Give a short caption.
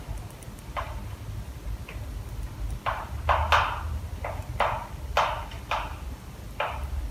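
Chalk writing on a blackboard.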